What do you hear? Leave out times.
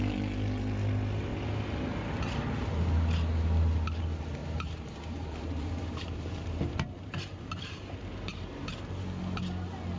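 Fried rice being stir-fried in a large steel wok: a metal spatula scraping and tossing the rice over sizzling.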